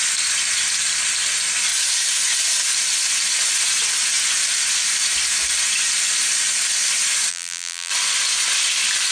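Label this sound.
frying chicken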